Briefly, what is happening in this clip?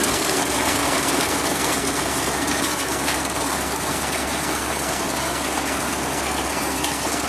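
Tractor engine running steadily.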